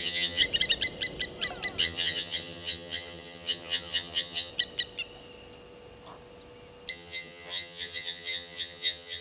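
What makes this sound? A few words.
animal call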